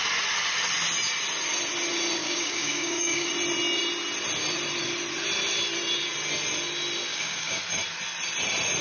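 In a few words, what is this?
circular saw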